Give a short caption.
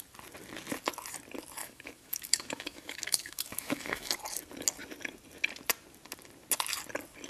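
Close-miked eating: biting and chewing crunchy fried chicken and buttered toast, with many small irregular crunches and wet mouth clicks.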